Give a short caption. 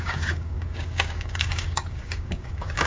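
Thin plastic toy packaging being handled and opened: a clear blister tray and a small plastic bag crinkling and crackling in the hands.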